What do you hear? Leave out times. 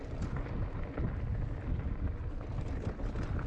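Wind noise on the microphone during a mountain-bike ride, with tyres rolling over a dirt trail and scattered clicks and rattles from the bike.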